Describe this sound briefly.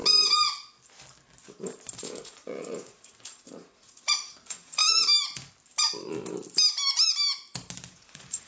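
A purple ball-shaped squeaky toy squeaking in quick runs of short high squeaks as a dachshund puppy bites and presses it, between low growls from the puppy.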